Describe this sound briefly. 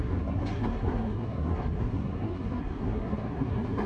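Hankai Tramway Mo 161 tram running on street track, heard from the cab: the steady hum and growl of its nose-suspended (tsurikake) traction motors and gearing, with occasional clicks of the wheels over rail joints.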